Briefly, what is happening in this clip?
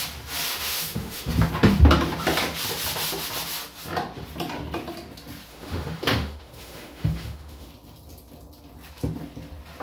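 A sponge in a rubber-gloved hand scrubbing soapy lather over a black plastic garbage can: a continuous scratchy rubbing that swells and eases with the strokes. A few short knocks are heard along the way.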